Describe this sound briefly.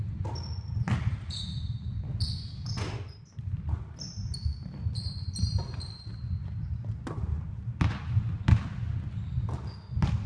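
A basketball bouncing on a hardwood sports-hall floor, struck again and again at an uneven pace. Many short, high sneaker squeaks on the court come between the bounces.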